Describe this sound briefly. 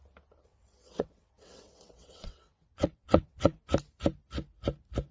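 Cleaver cutting fresh ginger root on a wooden cutting board: separate scraping and slicing strokes.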